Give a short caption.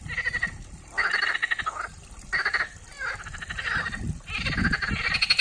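Chorus of European green frogs (water frogs) calling.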